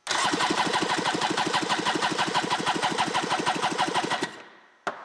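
Yamaha 650 two-stroke twin jet-ski engine cranked over on its starter for a compression test, with an even, fast pulse of compression strokes; it runs for about four seconds and stops. The gauge on the magneto-side cylinder reads 150 psi.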